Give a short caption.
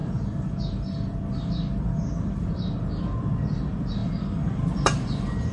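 Small birds chirping repeatedly in short, high, falling calls over a steady low rumble.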